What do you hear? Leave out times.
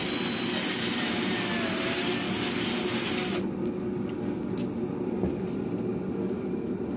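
Cordless drill with a small twist bit boring centre holes into the ends of a firewood blank, marking its centres for mounting on a lathe. It comes in a few short bursts.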